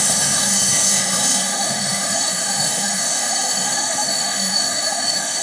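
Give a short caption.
Vacuum cleaner running with a steady high whine.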